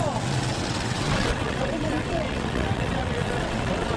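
Street ambience: a steady hum of road traffic, with people talking faintly in the background. About a second in, a short rush of hiss rises over it.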